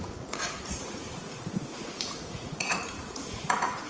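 Metal spoons scraping and clinking against a ceramic plate of rice, a handful of short separate clinks.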